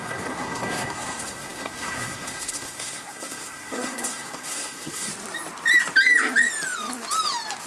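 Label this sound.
puppy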